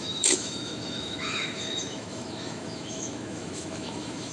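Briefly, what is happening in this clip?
Birds chirping and calling in the background over a steady hiss.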